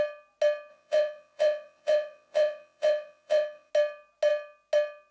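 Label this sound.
cowbell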